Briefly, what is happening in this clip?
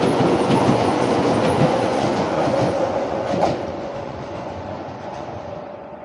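Keisei Line electric commuter train pulling away and running past, its motor whine rising in pitch as it picks up speed and its wheels clacking over the rail joints.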